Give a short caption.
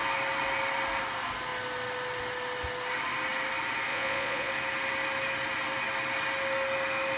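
Upright bagless vacuum cleaner running on a rug, with a steady motor whine.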